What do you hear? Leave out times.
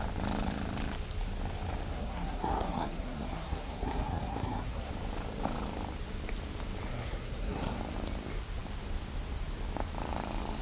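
Siberian kitten purring faintly and steadily while licking its fur.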